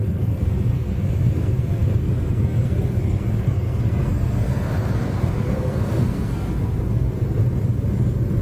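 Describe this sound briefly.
Steady, loud low rumble of a car driving at speed on a motorway, heard from inside the car.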